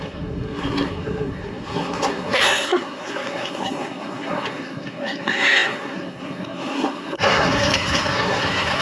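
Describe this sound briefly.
Wind buffeting the microphone over small lake waves lapping at a sandy shore, in several short cuts.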